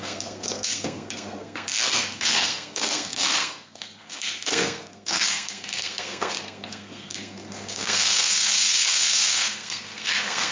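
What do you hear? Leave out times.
Protective plastic film being peeled off a new front-loading washing machine and crumpled, in a series of short rustling, crinkling strokes.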